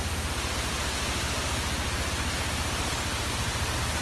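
Small motorcycle engine running at low speed as the bike crosses a shallow stream flowing over rock, with a steady rush of water over the engine's low, even pulsing.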